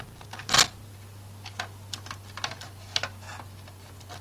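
Irregular light clicks and taps of hard plastic model-kit hull parts being handled and pressed together by hand, the loudest about a second in, over a steady low hum.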